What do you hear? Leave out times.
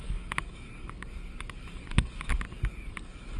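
Enduro dirt bike ridden along a muddy forest trail: its engine runs under a dense rattle of clicks and knocks as the bike bounces over rough ground.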